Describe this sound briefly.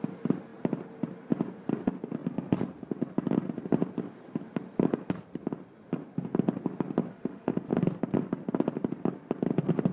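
Grand finale of an aerial fireworks display: a dense, rapid barrage of shell bursts and bangs.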